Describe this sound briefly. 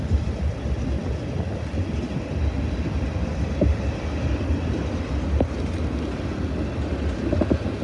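A string of railroad tank cars rolling past: a steady low rumble of steel wheels on rail, with a few sharp clicks from the wheels now and then.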